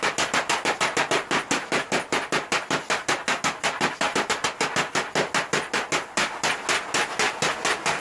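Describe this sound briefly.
Fists striking a wall-mounted Wing Chun punching bag in chain punches.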